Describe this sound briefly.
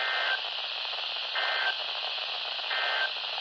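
Midland emergency weather radio sending the NOAA Weather Radio end-of-message signal after a severe thunderstorm warning.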